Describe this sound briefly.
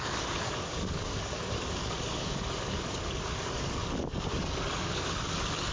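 Steady rush of a shallow, rocky mountain stream running over stones, with wind buffeting the microphone.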